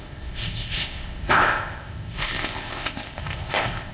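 Paper transfer sheet of a vinyl decal rustling as it is handled and pressed by hand against a sheetrock wall. There is a loud sudden rustle about one and a half seconds in and a sharp click near the end.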